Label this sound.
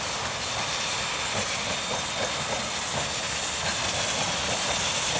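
steam locomotive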